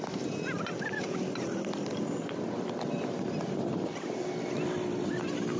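Interlocking concrete paver blocks clacking against each other as they are set in place: sharp knocks scattered irregularly, over a steady background hum.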